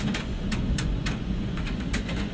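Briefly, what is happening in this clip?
Storm rain and hail pelting the window glass: irregular clusters of sharp ticks over a steady rushing downpour with a low wind rumble.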